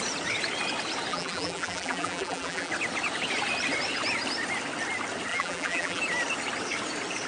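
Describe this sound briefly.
Steady rush of a waterfall, with several wild birds chirping and trilling over it, some in quick rattling trills.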